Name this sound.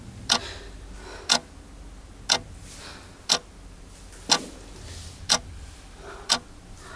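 clock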